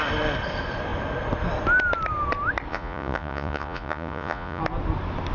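Footballs being struck in a passing drill: a run of sharp kicks, about two to three a second, with a voice calling out at the start and other voices in the background. About one and a half seconds in, a short whistled note dips and then rises.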